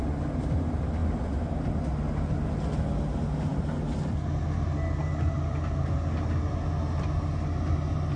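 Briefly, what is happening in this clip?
Fendt Vario 828 tractors and a towed potato harvester working in the field: a steady low engine hum over the harvester's machinery noise. The sound changes abruptly several times as it cuts between shots.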